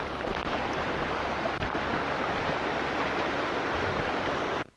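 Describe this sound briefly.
Ocean surf washing over the rocks with wind buffeting the microphone, a steady hiss with a few light knocks.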